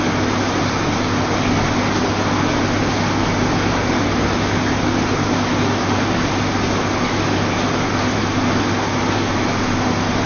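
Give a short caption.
Steady rush of circulating water with a low, constant hum from a reef aquarium's pumps.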